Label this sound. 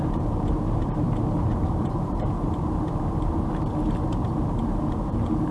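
car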